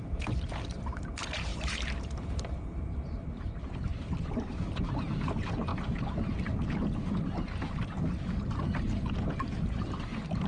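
Water lapping against a kayak's hull, with wind on the microphone. A few short splashes in the first two seconds as a fish is let go over the side.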